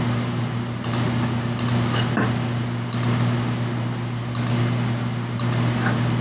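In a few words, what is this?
computer mouse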